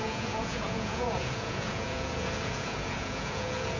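A few short words of low, indistinct talk near the start and again about a second in, over a steady background hiss and hum.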